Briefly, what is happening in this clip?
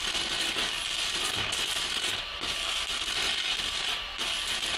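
Stick (MMA) welding arc crackling and sizzling steadily, with irregular small pops, from a 3 mm electrode burning at 160 A on a Pocweld MMA 200 mini inverter welder.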